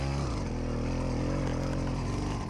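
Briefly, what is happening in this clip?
Motorized bicycle's small kit engine running steadily.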